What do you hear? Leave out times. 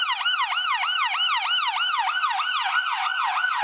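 Emergency vehicle siren.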